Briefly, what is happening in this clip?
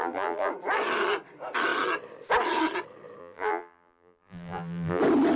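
A dog yelping and barking in distress in a run of loud cries while a leopard attacks it, followed after a short pause by a longer harsh burst that cuts off suddenly.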